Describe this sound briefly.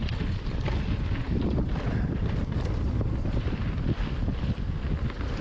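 Wind rushing over a chest-mounted camera's microphone as a downhill mountain bike runs fast down a loose gravel trail, with the bike and tyres rattling over stones throughout.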